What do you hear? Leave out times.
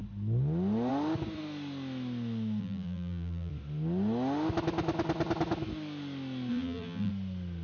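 Lexus IS200's 2.0-litre straight-six running through a Cobra Sport resonated cat-back exhaust.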